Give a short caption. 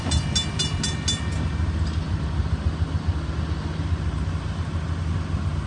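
Car cabin rumble in rain.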